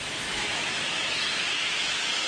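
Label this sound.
steam locomotive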